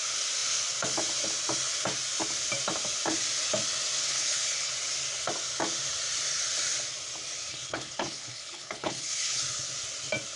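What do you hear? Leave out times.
Shredded cabbage sizzling in hot oil in a metal cooking pot.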